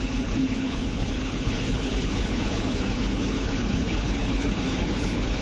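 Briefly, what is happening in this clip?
PKP Intercity passenger coaches rolling past on a station track: a steady low rumble.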